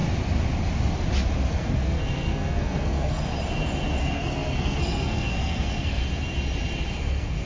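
Road traffic: a steady low rumble of passing vehicles, a city bus among them, with a faint high squeal for a couple of seconds around the middle.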